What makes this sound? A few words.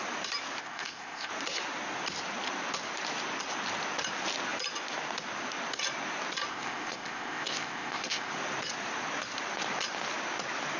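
shovel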